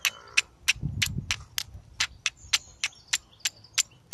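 A carbon steel striker being struck against a piece of flint, over and over, to throw sparks onto amadou: a fast run of sharp clicks, about four a second.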